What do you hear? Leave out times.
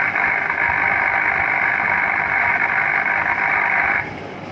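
uBitx HF transceiver receiving the 40-metre band through its speaker: a steady hiss of noise with several faint steady tones in it, the daytime spurious interference the owner blames on neighbourhood solar panel systems, picked up on a long wire antenna without a common-mode choke.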